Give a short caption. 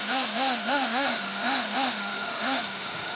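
Nitro engine of a Kyosho Inferno MP7.5 1/8-scale RC buggy running, its throttle blipped in quick repeated revs.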